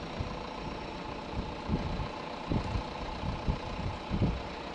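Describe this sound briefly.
Tractor engine running steadily at an even speed.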